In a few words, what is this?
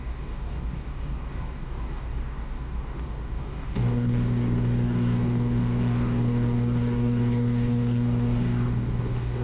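machine hum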